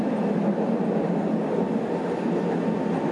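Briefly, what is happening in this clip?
Tram running along its track, heard from inside the car: a steady rolling and running noise with no change in pace.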